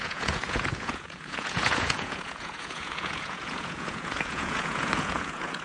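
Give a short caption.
Dry brush and twigs rustling and crackling as someone moves through thick scrub, with many small snaps and no steady rhythm.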